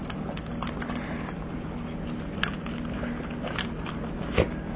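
Dogs licking ice cream off a spoon: a few faint, scattered wet clicks and smacks, one sharper click near the end, over a steady low hum.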